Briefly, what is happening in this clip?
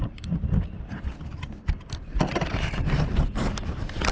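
Handling noise at the camera: irregular taps, clicks and scrapes as eclipse glasses are held over the lens, over a low rumble.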